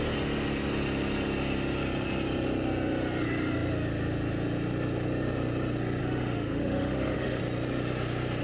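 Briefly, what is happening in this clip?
Can-Am Outlander ATV engine running steadily as the quad climbs a rocky trail, its pitch rising and falling a little.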